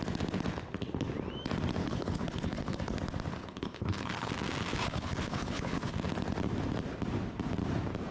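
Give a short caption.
Multi-shot consumer fireworks cake ('Piggy Bomb 300') firing in rapid succession: a dense stream of sharp pops and crackles.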